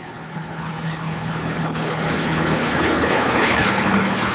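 A motor vehicle engine passing by, growing louder to a peak near the end and then easing off, its engine note stepping up in pitch partway through.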